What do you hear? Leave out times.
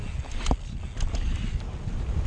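Wind rushing over a helmet-mounted camera's microphone, growing louder as a downhill mountain bike picks up speed, with sharp knocks and rattles from the bike over the bumps.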